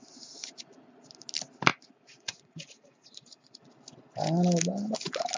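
Light plastic clicks and scrapes of a trading card and a rigid plastic top loader being handled. A short voiced sound with a rising pitch comes about four and a half seconds in.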